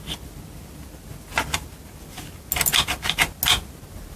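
Light plastic clicks and taps from handling a gaming mouse around its extendable rear palm rest: a couple of faint clicks about one and a half seconds in, then a quick cluster of sharper clicks near the end.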